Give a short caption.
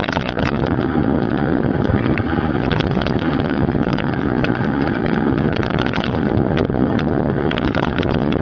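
Steady wind rumble on the microphone as a bicycle with a knobby tyre rolls over packed snow, with irregular sharp clicks and rattles.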